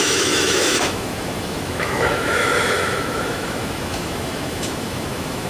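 A man's slow, deep breaths, heard plainly: a long noisy breath lasting just over a second at the start, then a softer one about two seconds later with a faint whistle. These are deliberate breaths taken while concentrating.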